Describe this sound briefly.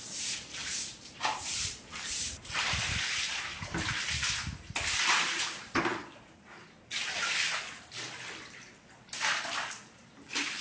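Plastic-bristled broom brushing across a tiled floor in repeated short swishing strokes.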